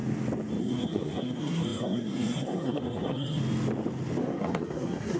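A vehicle's engine running steadily while moving, with road and wind noise on the microphone. A thin high whine joins for a couple of seconds in the middle, and the sound cuts off abruptly at the very end.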